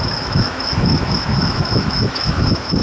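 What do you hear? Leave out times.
Insects calling in a steady, high-pitched, finely pulsing chorus, with a few short bird chirps. Irregular low rumbling of wind buffeting the microphone comes and goes.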